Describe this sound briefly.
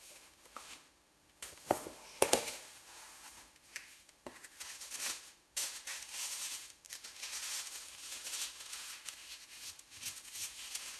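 Unboxing a taped cardboard mailer box.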